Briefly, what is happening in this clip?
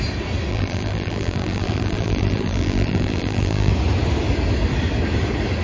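Freight cars of a Florida East Coast Railway rock train rolling past: a steady, loud rumble and rattle of steel wheels on the rails.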